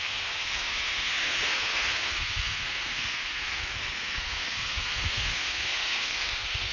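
Ocean surf breaking and washing in a steady hiss, with wind buffeting the microphone in irregular low gusts.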